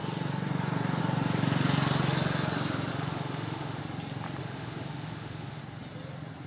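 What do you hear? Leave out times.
An engine passing by.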